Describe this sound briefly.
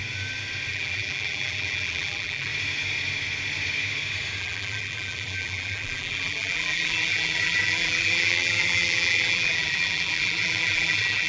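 Polaris Indy snowmobile's two-stroke engine and track running at trail speed with a steady high whine.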